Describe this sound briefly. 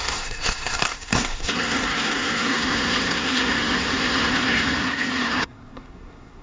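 Plastic wrap crinkling and rustling as it is handled and pulled off a cured blue resin casting.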